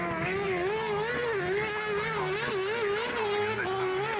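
Ford Escort RS Cosworth rally car's turbocharged four-cylinder engine held at high revs, its pitch wavering up and down about twice a second as the throttle is worked with the car sliding sideways.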